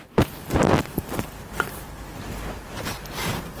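Hands tousling and fluffing styled hair: a sharp knock about half a second in, a rustle around one second, then faint scattered handling noises.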